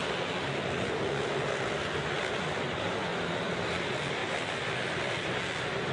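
Small four-stroke mini motocross bike engines running on the throttle around the track, a steady engine noise with no pauses.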